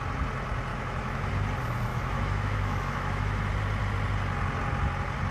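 CASE 580 SK backhoe loader's four-cylinder diesel engine running steadily.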